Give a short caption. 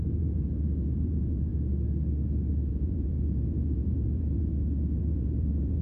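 Steady, loud low rumble inside the cabin of a Boeing 737-700 in flight after takeoff: its CFM56-7B turbofan engines and the airflow, heard from a window seat over the wing.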